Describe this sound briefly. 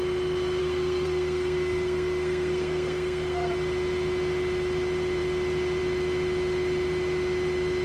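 Power pack of a large knuckleboom crane running steadily, a whine over a low hum.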